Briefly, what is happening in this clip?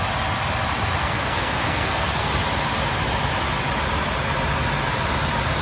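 Old Heil gas furnace running, its squirrel-cage blower fan spinning with a steady rush of air, a faint steady whine and a low hum. The owner says this blower was bad and not spinning fast enough.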